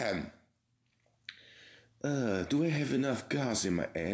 Sound effects > Human sounds and actions
fart question mark sound funny tried by an full UNprofessional
i looked for a questionmark fart-sound but i only found one... so i tried to create one by myself, i totally failed, but: i hope it inspires others to create a nice questionfart which i can use for one of my fun-vids in which two persons talk with eachother by farts... ... likewise as me and a friend did many years ago in a lunchroom ( only 3 words each, of which my friend by accident started with a questionsound so i "had to" reply which was easy because i started laughing so my guts started to rumble anyway.... ) so: a questionmarkfart ends with a higher tone... > can somebody help me ? yes: with this "?fart" ... ... i know ya advise mental help alsio ... ha ha haha ha ha ... ha...
humor, funny, trials, laugh, trial-attempts, flatulation, voice, unprofessional, laughing, trial, stupid, attempt, attempts, trying, weird, fart, questionmark, gas, question, virgin